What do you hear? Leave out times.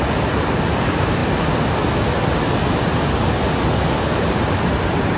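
Steady rush of a swollen river pouring over a dam spillway and churning down rocky rapids.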